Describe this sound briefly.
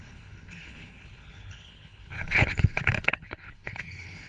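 Futsal being played in an echoing sports hall with a wooden floor: a low background of play.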